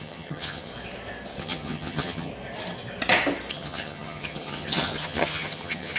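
Plastic shrink wrap crinkling and crackling as a sealed trading card box is unwrapped and handled: irregular clicks and rustles with no steady rhythm.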